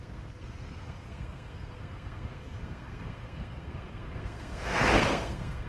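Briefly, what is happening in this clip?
Steady low rumble of wind and road noise on a moving camera's microphone.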